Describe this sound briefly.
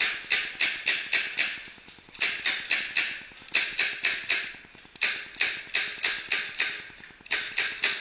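Airsoft gunfire.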